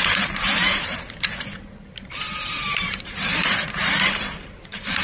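LEGO Technic RC car's electric motors and gear train whirring in bursts as the car drives back and forth, with a short pause about one and a half seconds in and a few sharp clicks scattered through.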